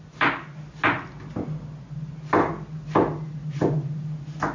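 Santoku knife slicing a zucchini into rounds on a wooden cutting board: about seven separate cuts, each ending in a sharp knock of the blade on the board, spaced roughly half a second to a second apart. A faint steady low hum sits underneath.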